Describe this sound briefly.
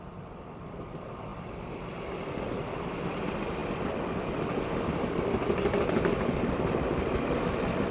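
Taiwan Railway TEMU2000 Puyuma tilting electric train passing at speed.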